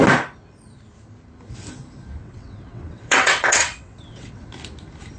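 Metal hand tools clanking: one sharp clatter just after the start and a quick double clank a little past halfway.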